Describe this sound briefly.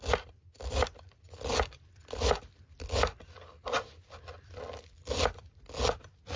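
Chef's knife slicing an onion and chopping fresh parsley on a wooden cutting board.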